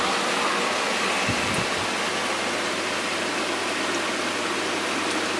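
Greenhouse circulation fan running steadily at a high setting, a constant rushing of air. It is turned up to 'gale force' on setting three, above its usual one, to keep air moving over the leaves and cool them in strong sun.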